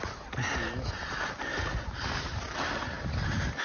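Footsteps on packed snow and a person's breathing while walking uphill, with a faint distant voice about half a second in and a brief louder rush of noise just before the end.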